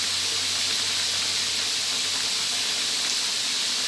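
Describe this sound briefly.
Chicken frames deep-frying in hot oil in a wide pan: a steady sizzle.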